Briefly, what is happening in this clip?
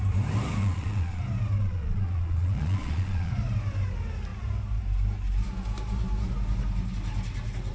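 1957 Chevrolet Bel Air's 350 small-block V8, with headers and Flowmaster dual exhaust, running at idle.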